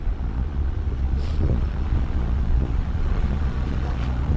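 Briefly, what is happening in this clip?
Vehicle engine running steadily while driving.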